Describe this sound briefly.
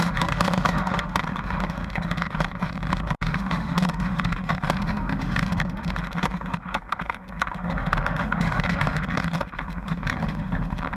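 Continuous riding noise from a bike-mounted camera on a rough dirt trail: a steady low rumble with many knocks and rattles as the bike goes over bumps.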